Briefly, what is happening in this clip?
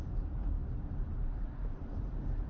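Steady low rumble of a car being driven, engine and tyre noise, with a few faint clicks here and there.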